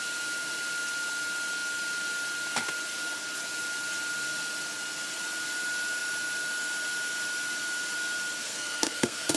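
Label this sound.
hammer on anvil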